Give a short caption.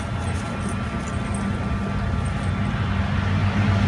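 Light metallic jingling on and off, a dog's collar tags as he runs and plays, over a steady low hum.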